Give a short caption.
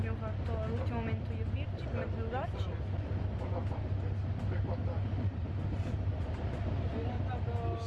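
Steady low rumble of a passenger train running, heard from inside the carriage, with voices talking over it.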